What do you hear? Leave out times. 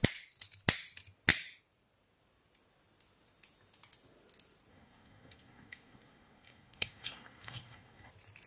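Handling noise as the repaired headset cable and heat-shrink tubing are worked by hand on a workbench: scattered sharp clicks and taps.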